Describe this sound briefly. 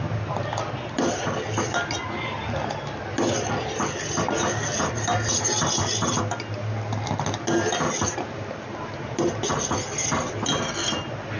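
Steel ladle stirring a thick milk mixture in a stainless steel saucepan, scraping the bottom and sides, with four sharp metal clinks of the ladle against the pot among the smaller scrapes.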